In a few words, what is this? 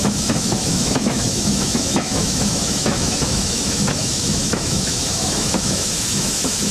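steam locomotive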